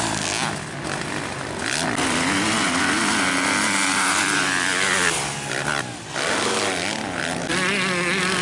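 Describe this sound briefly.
Motocross bike engines revving hard and easing off over and over, their pitch rising and falling as riders accelerate around the dirt track, several bikes at once.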